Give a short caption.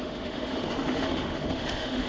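Mountain bike ridden fast on a dirt singletrack: knobby tyres rolling over the trail with a steady hum, the bike rattling and knocking over bumps, and wind buffeting the microphone.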